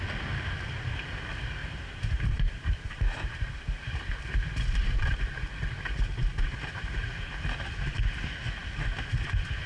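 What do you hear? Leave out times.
Monte wicker toboggan's wooden runners sliding down the road surface: a continuous scraping rumble with frequent irregular jolts and knocks over bumps.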